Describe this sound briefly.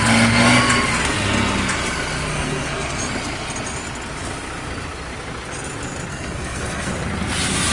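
Vehicle engine running while driving over a rough dirt track.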